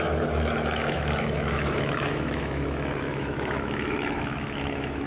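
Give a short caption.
Piston engines and propellers of two Van's RV-7 and RV-8 aerobatic planes flying in close formation.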